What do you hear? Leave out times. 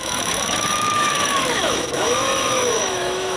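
Off-road trial buggy's engine revving hard in repeated bursts, its pitch climbing and dropping again and again as it drives through dirt mounds, with scattered knocks.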